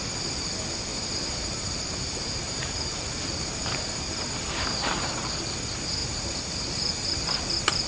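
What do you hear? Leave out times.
Crickets and other night insects chirring steadily in several high, pulsing tones. Soft clicks and rustles from handling the tent's rainfly at the ground are scattered through.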